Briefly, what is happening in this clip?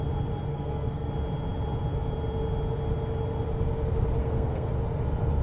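Mercedes-Benz O407 city bus under way, heard from inside: its six-cylinder diesel engine and ZF Ecomat automatic gearbox run with a steady low rumble and whining tones that drift slowly in pitch with road speed.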